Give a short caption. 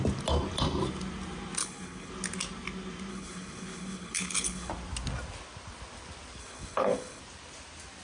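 Kitchenware being handled, with dishes and utensils clinking and knocking. There are a few sharp knocks.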